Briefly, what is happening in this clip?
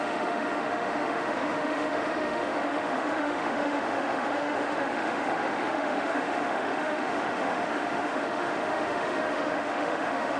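Huron SXB 733 CNC milling machine running: a steady mechanical hum with a constant whine, while its milling head travels on the column.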